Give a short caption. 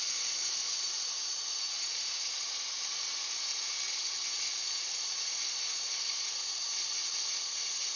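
Handheld power drill running with a high whine as its bit is pressed at an angle to widen a hole in a PVC pipe cap.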